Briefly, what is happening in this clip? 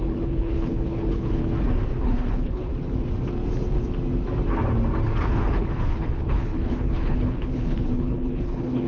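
Volvo 235EL excavator running under load, heard from inside the cab: a steady engine and hydraulic drone whose pitch shifts slightly as the boom and bucket work. Now and then stone and crushed rock clatter in and off the bucket.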